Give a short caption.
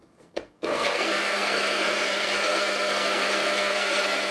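A few light knocks as the small personal blender's cup is set onto its base.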